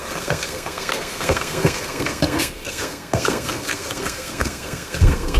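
Wooden spatula stirring a damp, sandy mixture of salt and dish soap in a glass bowl: irregular gritty scrapes and light clicks against the glass, with a few low thumps near the end.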